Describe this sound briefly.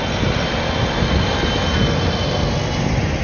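Farm tractors' diesel engines and passing cars moving slowly in a convoy close by: a steady low rumble of engines and tyres.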